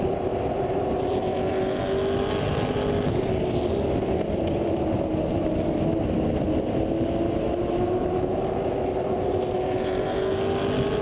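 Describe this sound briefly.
Short-track stock car engine at racing revs, heard from the car's roof: its pitch climbs steadily down each straight.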